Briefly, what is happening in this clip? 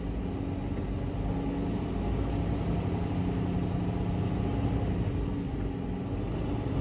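Semi truck's diesel engine running as the truck drives slowly, heard from inside the cab.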